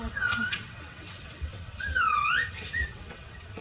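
Newborn puppy whimpering while nursing: a short high squeal about half a second in, then a louder, longer cry about two seconds in that dips in pitch and rises again, followed by a brief chirp.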